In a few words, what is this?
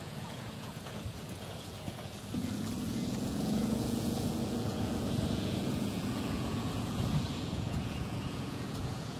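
vehicle engine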